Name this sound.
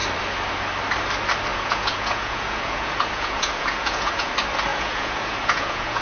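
keyboard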